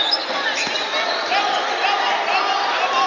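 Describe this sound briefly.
Basketball game sounds echoing in a large gym: a ball bouncing, sneakers squeaking on the hardwood court, and spectators' and players' voices.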